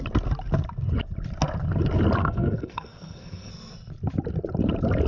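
A scuba diver breathing through a regulator, heard underwater: loud rushing, bubbling exhalations, broken about three seconds in by a quieter hissing breath in, then another rush of bubbles.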